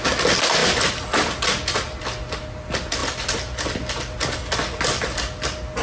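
A quadruped robot's feet tapping rapidly and irregularly on a hard floor as it steps to keep its balance against pushes, with a louder knock about half a second in.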